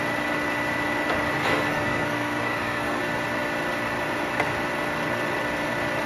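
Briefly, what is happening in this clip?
Warner & Swasey No. 3 turret lathe running under power.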